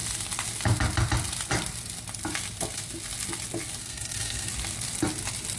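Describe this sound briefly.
Fried rice sizzling in a nonstick frying pan while a wooden spatula stirs and scrapes it. A quick run of knocks.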